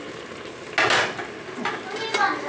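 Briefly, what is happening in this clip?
Metal lid lifted off a stainless steel stockpot with a ringing clink.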